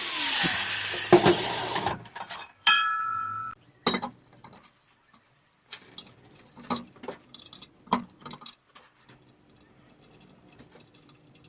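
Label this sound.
welder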